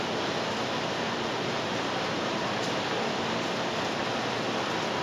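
Olive mill machinery running: a cleated elevator conveyor feeding olives into a leaf-removal blower, giving a steady, even rush of noise with a faint low hum.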